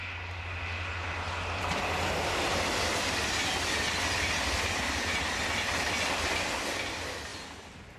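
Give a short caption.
Double-deck TGV high-speed trains passing at speed.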